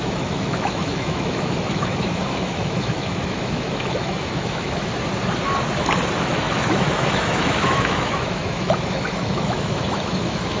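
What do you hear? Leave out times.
Steady rushing of flowing water, with a few faint ticks and small splashes from the water surface.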